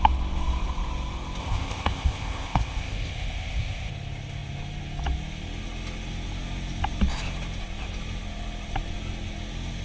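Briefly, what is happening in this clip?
Polaris General 1000 side-by-side driving on a dirt trail: its DOHC twin-cylinder engine running under a heavy low rumble, with frequent rattles and knocks from the body over the rough ground.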